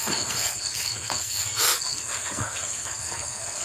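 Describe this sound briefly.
Crickets chirping at night.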